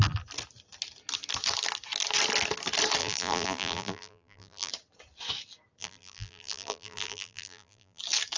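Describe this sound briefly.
Foil trading-card pack wrapper crinkling and tearing open by hand, in three long bouts of crackling, with scattered small clicks of cards and wrapper being handled in between.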